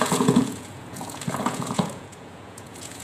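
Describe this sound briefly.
Chopped raw mango pieces coated in chili powder, mustard powder and salt being pushed by hand off a steel plate into a plastic tub: irregular bursts of scraping and shuffling.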